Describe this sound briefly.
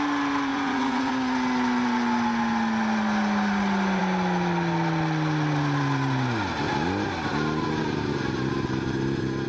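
Turbocharged Suzuki Hayabusa 1300 drag bike's inline-four engine idling.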